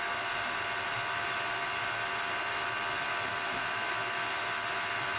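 Steady whirring rush with a constant high whine inside a car's cabin, typical of the heater blower fan running on its low setting with the engine on. The low setting is the only one that works; the owner has been told the blower motor resistor has failed.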